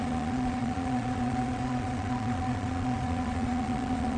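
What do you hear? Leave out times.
Steady electrical hum of a few fixed tones held unchanged over faint hiss, with no other sound: the soundtrack of a silent film transfer.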